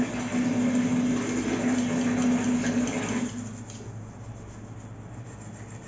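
A brush scrubbing a chrome angle valve, a dry rubbing hiss over a steady hum. The hum stops about three seconds in, and the scrubbing goes on more quietly as faint, quick strokes.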